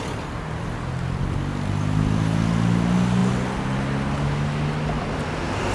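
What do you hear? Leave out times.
Road traffic.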